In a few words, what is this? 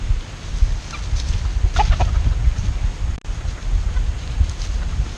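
chicken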